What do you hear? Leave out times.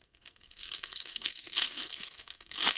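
A trading-card pack wrapper being torn open and crinkled by hand.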